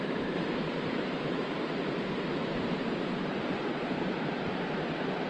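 Steady rushing of river water running over the shallows.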